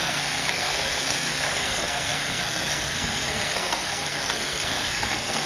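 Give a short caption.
Homemade spin screed running steadily: its electric drill and angle-grinder motors turn a stainless steel tube over wet concrete, giving a continuous, even machine noise with hiss.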